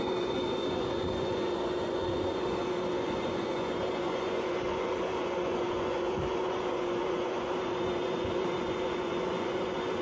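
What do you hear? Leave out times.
Electric air pump of an Intex Dura-Beam airbed running steadily as it inflates the mattress, with a constant whine.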